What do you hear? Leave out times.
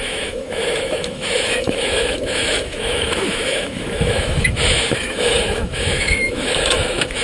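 A climber's heavy breathing mixed with clicks, rattles and scuffs from hands, shoes and gear working up steel hand cables, in quick, irregular strokes.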